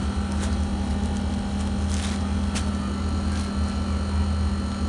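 Steady low electrical hum, with a few brief faint rustles from garments and their plastic packets being handled.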